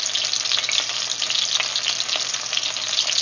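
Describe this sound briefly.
Shrimp-stuffed bitter melons (karela) frying in hot oil: a continuous sizzle with dense crackling and popping as the melons are lightly browned.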